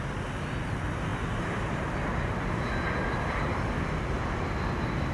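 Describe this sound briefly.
Airbus A330-303 airliner's twin turbofan engines on final approach.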